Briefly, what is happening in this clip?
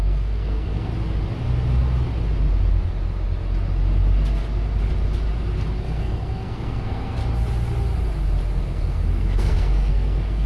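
Scania Omnicity single-decker bus's rear-mounted five-cylinder diesel engine heard from inside the cabin while the bus drives.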